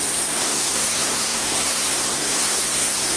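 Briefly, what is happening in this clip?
Loud, steady rushing of a waterfall plunging into a pool.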